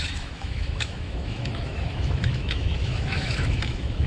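Wind buffeting the microphone with a low, uneven rumble, over small waves lapping at a rocky shore, with a few short light clicks scattered through.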